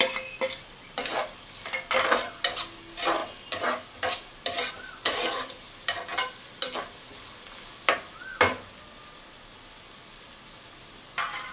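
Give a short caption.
Chopped onions sizzling in hot oil in a non-stick pot.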